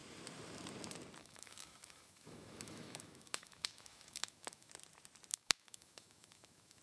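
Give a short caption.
Wood campfire crackling, with irregular sharp pops and snaps. A few stretches of rustling come and go over it.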